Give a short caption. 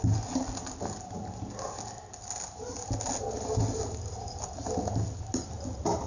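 Hands handling and pressing a fabric clutch on a table as it is marked with a pen, with soft rustling and a few sharp knocks and taps.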